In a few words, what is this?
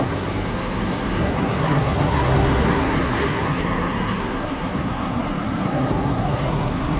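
road traffic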